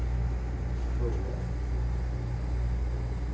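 Vintage 1980s R-22 air conditioning system running: a steady low hum from the system with an even hiss of refrigerant and air at the supply vent.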